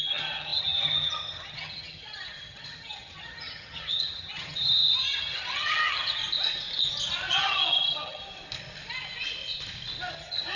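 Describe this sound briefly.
Volleyball rally in a large, echoing gym.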